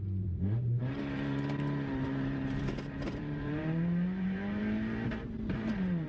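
Honda Civic EJ9's engine and worn exhaust heard from inside the cabin, accelerating, with a gear change about half a second in, the pitch then holding and slowly climbing before dropping near the end. The exhaust back box is corroded and its baffles have fallen out, which makes it sound awful inside the car.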